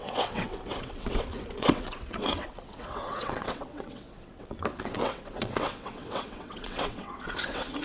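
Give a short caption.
Two people chewing and smacking their lips as they eat rice with sambal quail eggs by hand: a steady run of short wet mouth clicks and smacks.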